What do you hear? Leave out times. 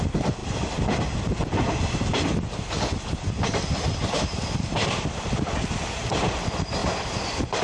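Running noise heard inside a 50-series locomotive-hauled passenger coach: a steady low rumble of wheels on rail, broken by frequent, irregular clacks as the wheels cross rail joints.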